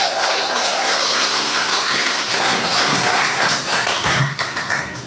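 Audience applauding, a steady patter of clapping that fades away near the end.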